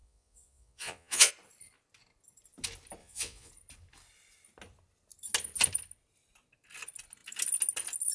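A bunch of keys jangling, with sharp clicks and knocks from an aluminium-framed glass sliding door and its latch being handled. The loudest knock comes about a second in, and a longer spell of jingling comes near the end.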